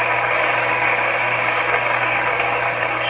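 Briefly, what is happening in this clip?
Fidget spinner spinning on its bearing: a steady whir that slowly gets quieter.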